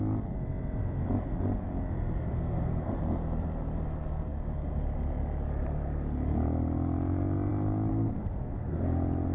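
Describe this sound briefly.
Dual-sport motorcycle engine running under way, its pitch climbing repeatedly as the bike accelerates and dropping back at each gear change.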